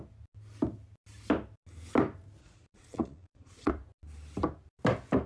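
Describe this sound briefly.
Paperback books being set down, stacked and tapped into place on a shelf.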